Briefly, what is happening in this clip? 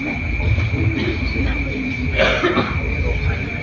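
Crickets calling in one steady, high, unbroken trill, over a low rumble.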